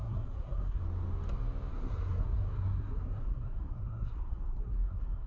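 Cabin sound of a 2008 Volkswagen Polo sedan's 1.6 four-cylinder engine running as the car drives, a steady low drone mixed with road noise.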